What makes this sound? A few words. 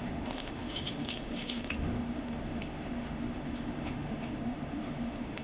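plastic toy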